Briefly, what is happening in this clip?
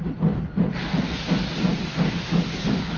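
Model railway train running, its wheels clicking over the rail joints over a steady hum.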